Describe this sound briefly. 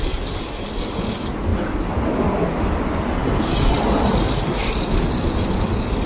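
A bicycle being ridden: a steady rumble of the ride, with some rattling.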